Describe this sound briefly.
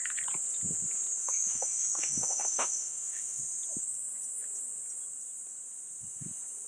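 A steady, high-pitched drone of cicadas in summer, with a few faint knocks and rustles scattered through it.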